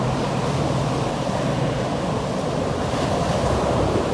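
Ocean surf breaking and washing up over sand and rocks: a steady rush that swells a little about three seconds in.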